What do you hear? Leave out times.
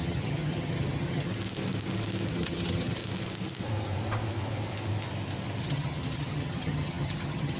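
A scallop searing in oil on a steel teppanyaki griddle, sizzling steadily over a low hum.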